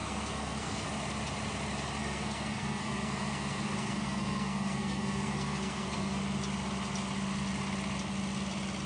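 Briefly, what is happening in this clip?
John Deere 6330 tractor's diesel engine running steadily under load while it pulls a Lely Welger RP 245 round baler baling haylage.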